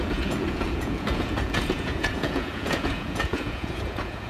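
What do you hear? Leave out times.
Passenger coaches of a steam-hauled train rolling past, a steady rumble with the wheels clicking over rail joints, growing fainter as the train pulls away.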